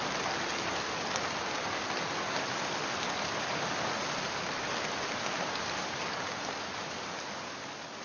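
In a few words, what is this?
rain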